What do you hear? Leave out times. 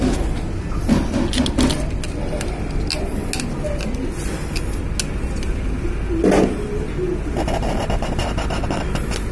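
Irregular scrapes, rustles and clicks of handling: a phone and a plastic windscreen being moved about on cloth. Several louder bursts come through it.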